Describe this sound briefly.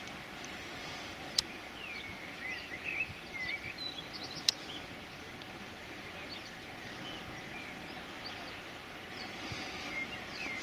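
Outdoor ambience: a steady background hiss with many small birds chirping in short rising and falling notes throughout.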